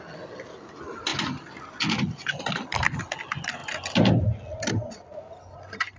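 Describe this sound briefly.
Skateboard wheels rolling over concrete, a rough rumble that rises and falls.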